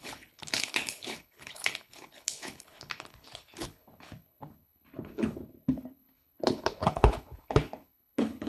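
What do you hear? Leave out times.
Slime being poked, squeezed and stretched by hand: sticky pops, squelches and crunching from beads mixed into the slime, in separate bursts with short pauses between.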